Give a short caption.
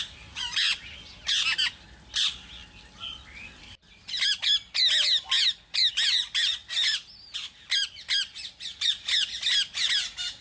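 Rose-ringed (Indian ringneck) parakeets calling: a rapid, continuous run of shrill squawks and chattering.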